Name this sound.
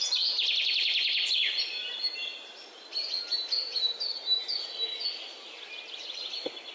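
bird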